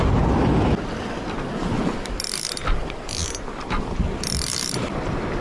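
Shimano Twin Power spinning reel being cranked in three short, quick bursts during a jigging retrieve, its gears and line making a whirring hiss, with a few clicks from handling the rod and reel. Wind and surf run underneath.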